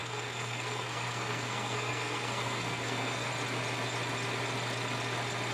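South Bend 10-inch heavy lathe running steadily with a low hum and hiss, its carbide tool taking a light first cut on a taper.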